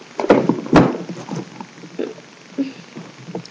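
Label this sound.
handling noise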